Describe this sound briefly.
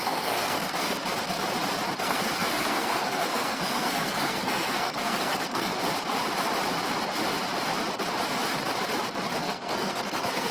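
Wind rushing over the camera microphone on a moving Honda PCX 125 scooter, a steady loud noise that covers the ride's other sounds.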